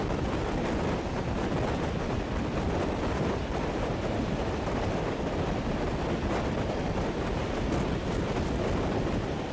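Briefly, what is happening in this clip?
Wind rushing over the microphone and the steady rumble of a passenger train's coach rolling along the track, heard from an open window.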